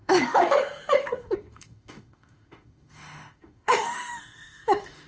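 Short bursts of laughter and breathy exhales, one cluster at the start and another about three and a half seconds in.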